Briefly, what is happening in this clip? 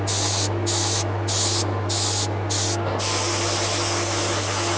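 DeVilbiss SRi Pro spray gun hissing as it lays light coats of 2K clear lacquer, the trigger pulled and released in repeated passes with short breaks between them.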